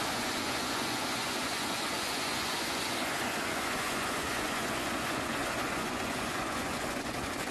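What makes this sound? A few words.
firecrackers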